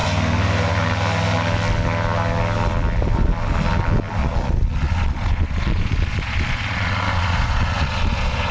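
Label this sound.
paramotor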